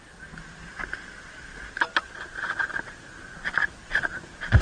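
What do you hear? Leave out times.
Paraglider landing on grass.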